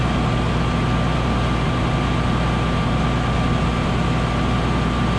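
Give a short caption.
Claas Lexion 670 combine harvester running steadily at constant speed, a deep hum with fixed tones.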